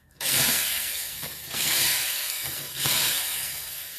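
Cordless drill-driver spinning out bolts on a Suzuki Hayabusa cylinder head in three short runs, each dying away as the trigger is let off.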